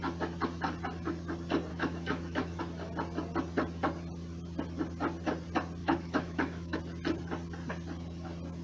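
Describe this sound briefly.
Mouthwash being swished around the mouth.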